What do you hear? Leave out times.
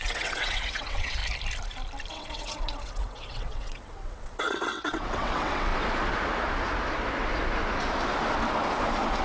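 Water poured from a steel bowl into a stainless steel pot over a whole duck.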